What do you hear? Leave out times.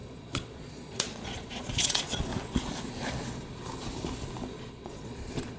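Handling noise from a Pierre Hardy calfskin messenger bag being turned and opened.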